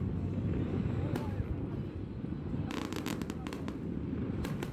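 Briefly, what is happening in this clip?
Aerial fireworks display.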